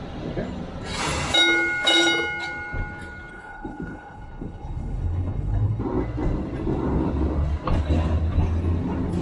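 A streetcar gong struck twice in quick succession about a second in, each strike ringing on for a couple of seconds. From about four and a half seconds in, a low rumble from the streetcar itself sets in.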